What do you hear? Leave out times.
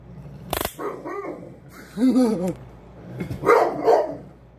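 A dog making long, warbling, howl-like whines and shorter grumbling yelps, the 'talking' of a dog upset by a taser being shown to him.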